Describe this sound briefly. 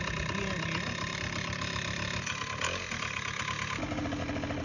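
Small engine of a 1980s Rokon Mototractor running in neutral after a carburettor cleaning, revved up and down a few times and otherwise idling. It idles without flooding itself out but still runs rough: the carburettor needs a rebuild kit.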